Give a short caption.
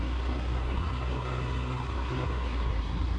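Motorcycle engine running while riding along a dirt road.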